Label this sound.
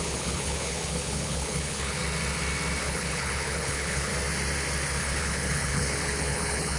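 turboprop engine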